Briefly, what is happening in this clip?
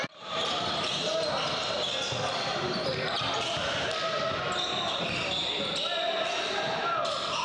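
Live basketball game sound in a gym: a ball dribbling on the hardwood under indistinct shouting and chatter from players and spectators, echoing in the hall.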